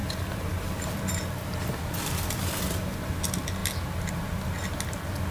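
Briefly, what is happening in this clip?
Somali kitten crunching dry kibble from a bowl, with irregular crisp crunches and clicks.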